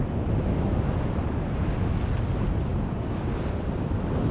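Ocean swell surging and washing white over the rock ledge just below, with wind buffeting the microphone.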